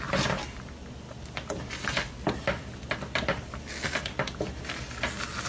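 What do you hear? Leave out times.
A wooden spatula scraping and knocking against a stainless steel pan while stirring thick, hot ube halaya, making irregular clicks and short scrapes.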